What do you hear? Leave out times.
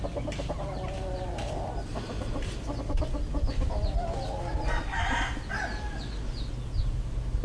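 Chickens clucking and a rooster crowing, with small birds chirping throughout.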